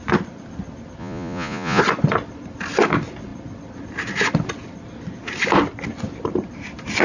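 Chef's knife cutting through a peeled butternut squash and striking a wooden cutting board: about eight irregular knocks, the two loudest near the end.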